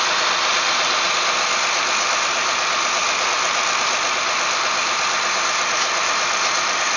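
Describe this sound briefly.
Farm tractor engine running steadily beside a grain wagon.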